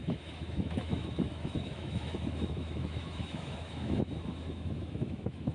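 A vehicle running steadily with a low hum, under constant irregular rattling and knocking.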